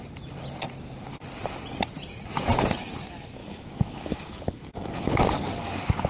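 Scattered clicks and knocks of a baitcasting rod and reel being handled in a kayak, the loudest a single sharp click about half a second in. A short rushing burst near five and a half seconds in comes as the rod is swung to cast.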